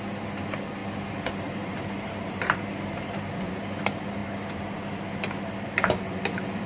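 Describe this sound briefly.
Chicken pieces sizzling and crackling in hot oil in a frying pan, with a few sharper knocks of a wooden spatula against the pan as they are stirred. A steady low hum sits underneath.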